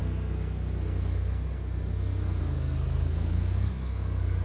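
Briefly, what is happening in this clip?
Argo amphibious ATV's engine running steadily up close as it drives through a shallow creek.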